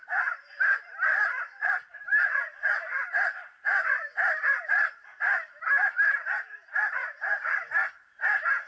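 A dog yelping and barking over and over, high-pitched and rapid, two or three calls a second with hardly a pause: the excited yelping of a dog held back at the start line, eager to run.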